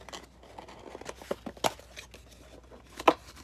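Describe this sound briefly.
Brown kraft packing paper and a small cardboard box being handled: irregular crinkling and rustling with scattered sharp crackles.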